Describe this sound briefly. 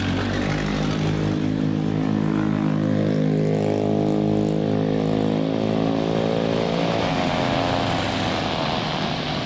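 Airbus A350-900 jet engines on final approach.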